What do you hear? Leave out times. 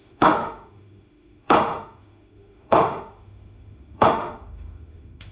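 A leather cricket ball bounced repeatedly off the face of an SS VA 900 Instinct English willow bat.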